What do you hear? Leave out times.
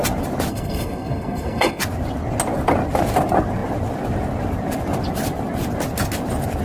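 Scattered sharp metal clinks and knocks as steel frame tubing and a small engine are handled and set down.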